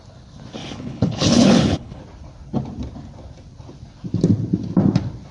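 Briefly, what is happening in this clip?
Irregular knocks, scrapes and rubbing as electrical cable is worked through a hole in a wooden stud with hands and pliers.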